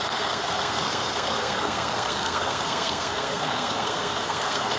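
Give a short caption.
River water flowing, a steady rushing noise.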